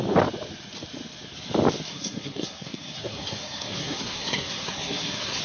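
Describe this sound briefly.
Zetor Major CL 80 farm tractor's diesel engine running steadily under load, pulling a seed drill. It grows louder as the tractor comes close, with rough gusts of wind on the microphone at times.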